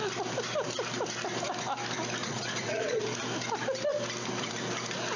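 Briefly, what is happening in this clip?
Treadmill running with a dog walking on its belt.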